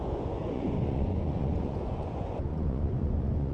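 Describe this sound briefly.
Steady roar of water rushing out of a dam's open gates, with wind rumbling on the microphone.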